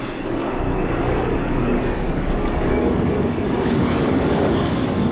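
An aeroplane flying over, a broad engine rumble that swells about half a second in and holds, with a faint falling whine above it early on.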